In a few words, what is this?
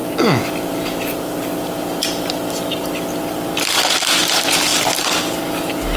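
chip bag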